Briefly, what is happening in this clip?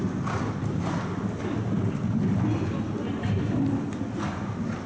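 Hoofbeats of a show jumper cantering on the sand footing of an indoor arena, a run of soft, irregular thuds.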